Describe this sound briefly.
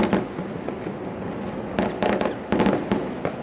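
Midnight New Year fireworks going off across a city: a continuous dense crackle with frequent loud sharp bangs that come in clusters.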